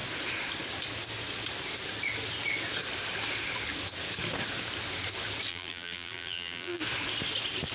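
Outdoor ambience of birds chirping briefly over a steady high hiss, with scattered short clicks and a quick run of rapid ticks near the end.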